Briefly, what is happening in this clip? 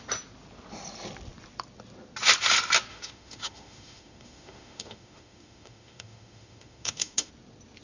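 Small metal parts clicking and clinking, with a couple of short scrapes, as a steel drive sprocket and its nut are handled and slid onto the output shaft of a Suzuki TS250 two-stroke engine case.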